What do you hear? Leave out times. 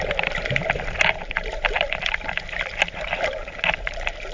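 Muffled underwater sound heard through a camera held below the surface on a coral reef: a steady wash of moving water with many sharp, scattered clicks.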